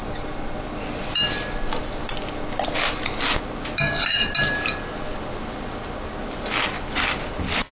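Cutlery and dishes clinking: scattered light taps and clinks, some ringing briefly, with a quick run of several clinks about three and a half seconds in. The sound cuts off abruptly near the end.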